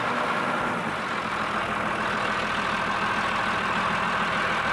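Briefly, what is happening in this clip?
A delivery truck's engine running as it drives up.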